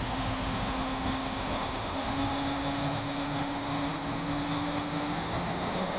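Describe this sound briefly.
Steady turbine noise from an Airbus A350-900.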